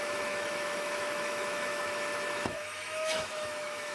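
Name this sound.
vacuum cleaner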